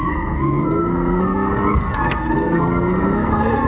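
Car tires squealing without a break as the car drifts, heard from inside the cabin, with the engine running underneath. Several wavering squeal tones slide up and down together.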